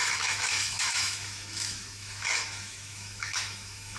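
Hard plastic toy cars and a plastic toy car-carrier trailer being handled, with scattered sharp clicks and knocks of plastic on plastic.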